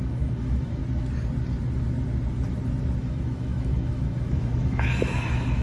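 Steady low mechanical hum and rumble in the room, with a short hiss about four and a half seconds in.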